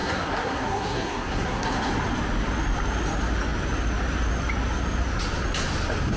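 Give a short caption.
City street traffic noise: motor vehicles running and passing, a steady low rumble with a few sharp clicks scattered through it.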